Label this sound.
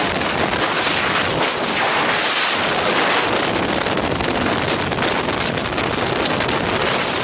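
wind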